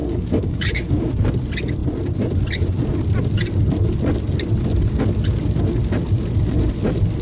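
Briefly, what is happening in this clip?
Inside a car driving in the rain: a steady rumble of tyres on the wet road and the engine, with rain pattering on the car and scattered short ticks and taps while the windshield wipers sweep.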